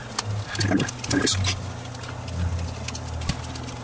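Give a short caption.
Scattered small clicks and light knocks of a camcorder's plastic housing and chassis parts being handled and prised apart by hand, over a steady low hum.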